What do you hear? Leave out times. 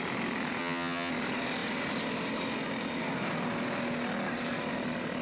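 Several small single-cylinder racing go-kart engines running hard together on a dirt oval, a steady overlapping drone of engines as the karts circle.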